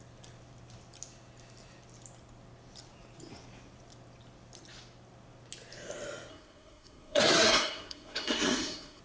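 A person coughs near the end: one loud, sudden cough followed by a weaker one. Before that, faint clicks of a metal fork against a plate.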